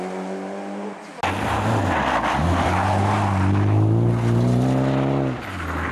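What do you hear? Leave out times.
Mitsubishi Lancer Evolution rally car's turbocharged four-cylinder engine running at high revs as the car is driven hard.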